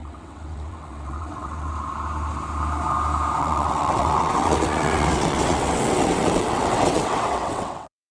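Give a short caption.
A train approaching and growing steadily louder.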